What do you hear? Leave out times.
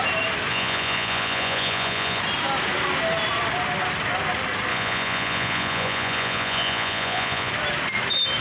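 Busy street traffic and crowd: engines of a bus, cars and motorbikes crawling in a jam, with the hubbub of many voices and occasional horn toots.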